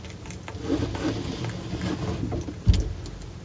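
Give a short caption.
Bearded dragon chewing salad: faint crisp clicks and crackles.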